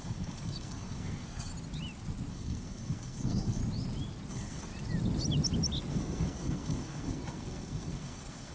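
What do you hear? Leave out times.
Thunder rumbling over steady rain.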